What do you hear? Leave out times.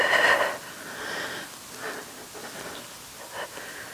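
A woman's faint exhaling breaths during a workout, several short ones.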